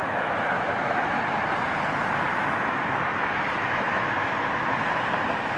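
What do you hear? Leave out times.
Jet aircraft engines on the airfield: a steady rushing noise.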